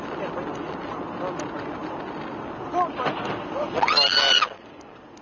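Steady road and cabin noise inside a moving car, with a person's voice crying out around two and a half seconds in and rising to a high shriek about three and a half seconds in. The noise then drops off sharply.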